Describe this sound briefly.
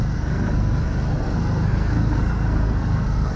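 CF Moto ZForce 1000 side-by-side's V-twin engine running under load while driving off-road, heard from inside the open cab.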